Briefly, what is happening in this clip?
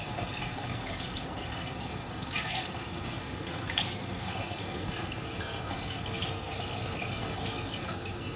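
Aquarium water trickling and dripping steadily, with a scatter of small drips throughout, over a faint steady hum.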